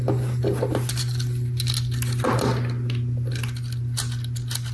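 Plastic Lego Technic pieces being handled and pressed together: small clicks and rattles, with two sharper snaps close together about two and a half seconds in, over a steady low hum.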